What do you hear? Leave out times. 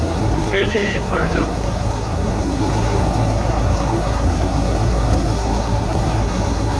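Large tractor-driven wheat thresher running steadily under load as wheat bundles are fed in, together with the Massey Ferguson 260 tractor powering it: a continuous loud mechanical drone.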